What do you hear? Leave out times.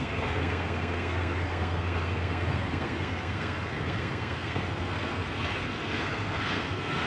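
Freight train's boxcars rolling past, wheels clattering over the rail joints.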